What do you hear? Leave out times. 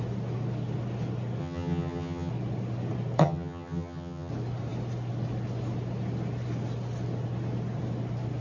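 Steady low mechanical hum.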